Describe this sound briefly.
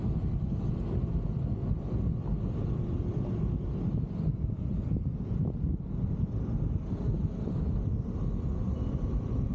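Car driving along a road: a steady low rumble of road and wind noise that does not let up.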